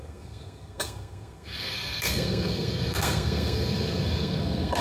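Kitchen sounds at the stove: a click, then a steady rushing noise that sets in about one and a half seconds in and keeps on, with three sharp knocks of utensils over it.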